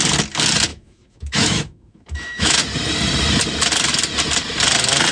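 Cordless drill run in three short bursts, then steadily for about three and a half seconds, driving a screw down through a thick bus floor to reach the steel beneath for a ground connection.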